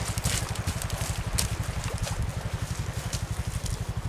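ATV engine running at low speed, a steady fast low pulsing, with scattered sharp crackles over it.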